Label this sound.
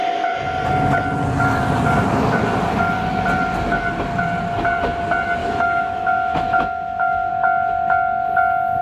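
level crossing bell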